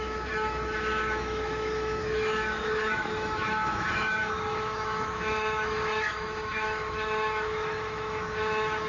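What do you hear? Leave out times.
Multi-spindle 4th-axis CNC router carving rotating wooden balusters: the spindle motors run with a steady whine while the router bits cut into the wood with an uneven rasping noise.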